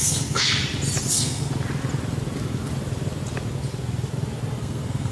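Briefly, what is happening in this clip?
Macaques screaming in a fight.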